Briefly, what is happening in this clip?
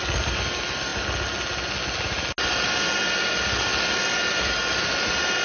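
Electric hand mixer running steadily at speed, its twin beaters whipping homemade cake cream in a glass bowl: a steady motor whine over the churning of the beaters.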